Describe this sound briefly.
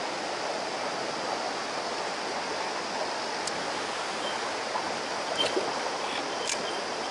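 Shallow mountain stream running over rocks, a steady rush of water.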